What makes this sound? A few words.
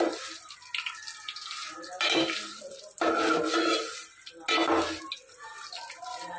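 ladle and pot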